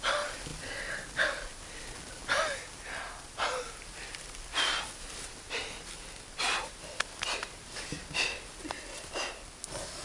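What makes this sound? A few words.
breathing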